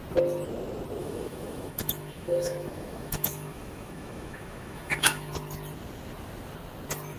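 A scattering of sharp clicks and taps from a laptop being worked, keys or mouse, some in quick pairs, heard through video-call audio.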